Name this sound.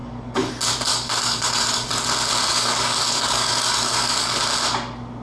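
welder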